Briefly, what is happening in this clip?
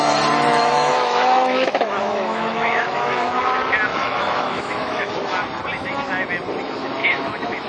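Rallycross cars' engines revving hard and changing gear as they race around the circuit. Several engines run at once, their pitches rising and falling, with some tyre squeal.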